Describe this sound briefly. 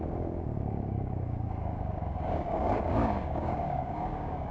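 Off-road trail vehicle's engine running under load at speed, heard from on board.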